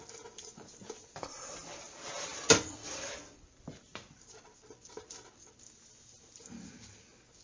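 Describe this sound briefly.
Silicone basting brush dabbing and scraping as it is dipped in a ceramic bowl of spice paste and brushed over a whole chicken, with four sharp knocks of utensils against the bowl or basket.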